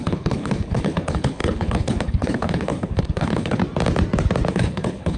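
Aerial fireworks shells bursting in a dense, continuous barrage, many sharp bangs a second.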